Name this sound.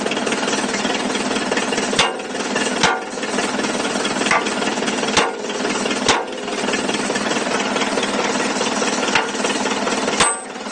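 backhoe engine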